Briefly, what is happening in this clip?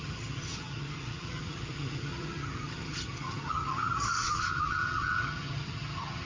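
Car engine idling with a steady low hum.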